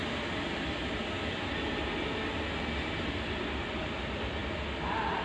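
Steady running noise of biscuit-factory machinery, heavy in the low end, with a brief higher-pitched sound about four and a half seconds in.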